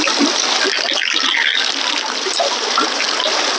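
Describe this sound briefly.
Water trickling and splashing steadily over stream rocks, with a few brief louder splashes now and then.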